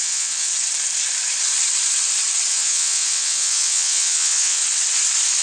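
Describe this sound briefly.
Pork slices sizzling in hot vegetable oil in a frying pan as they are laid in, a steady hiss that grows slightly louder as more meat goes in.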